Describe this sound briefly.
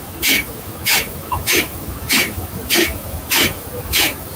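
Kapalabhati breathing.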